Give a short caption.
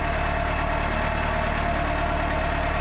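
Valtra N123 tractor's four-cylinder diesel engine running steadily as the tractor drives slowly through deep snow, with a steady whine above the engine note.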